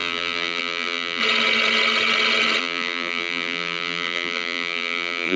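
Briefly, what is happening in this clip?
Mini foldable washing machine's small motor running with a steady hum as its pulsator disc spins in the empty tub.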